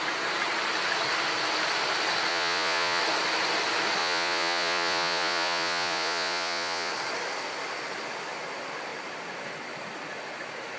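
Model train running along the layout's track: a steady whirring rumble of motor and wheels with a faint high whine, loudest as the coaches pass close in the first half, then fading as the train runs away.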